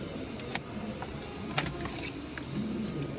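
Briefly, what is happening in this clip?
Hand tools clicking and clinking against metal parts of the engine bay: scattered sharp clicks.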